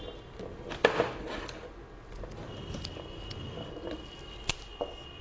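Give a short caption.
Desk handling noises as markers and objects are picked up and moved.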